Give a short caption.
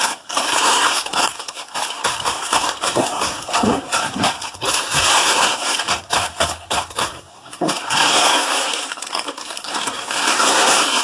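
Clear plastic bag full of jigsaw pieces crinkling and rustling as it is handled and packed into the puzzle box.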